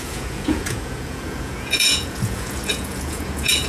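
Kitchen dishes and utensils clinking on the counter: one sharp clink about two seconds in, then two lighter ones near the end.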